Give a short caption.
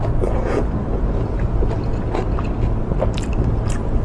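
Close-miked eating: biting and chewing with many short wet mouth clicks and smacks, over a steady low hum.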